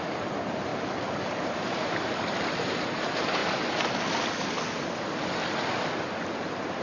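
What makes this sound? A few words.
waves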